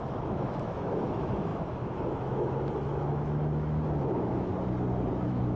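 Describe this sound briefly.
Road traffic.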